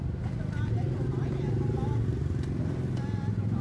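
A motorcycle passing close by, its engine hum swelling and easing off. A few sharp knocks near the end come from a machete striking coconut husk.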